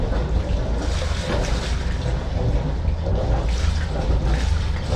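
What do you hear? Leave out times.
Wind buffeting the microphone: a steady low rumble with gusty hiss rising and falling.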